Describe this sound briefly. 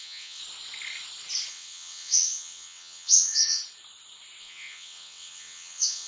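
Forest ambience.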